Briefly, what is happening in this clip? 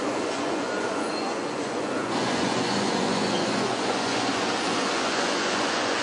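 Roller brake tester turning a MAN truck's wheels during a brake-force test.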